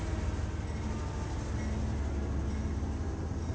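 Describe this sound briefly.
Union Pacific diesel locomotive hauling a double-stack container train past.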